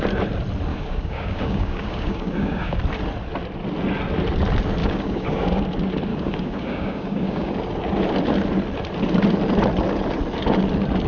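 Orbea Laufey hardtail mountain bike ridden fast down a dry dirt trail: steady tyre noise on the dirt with frequent rattles and knocks from the bike over bumps and roots, and wind buffeting the camera microphone.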